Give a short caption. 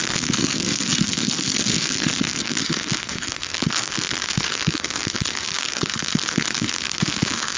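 Nico 'Light Tunnel' ground firework burning.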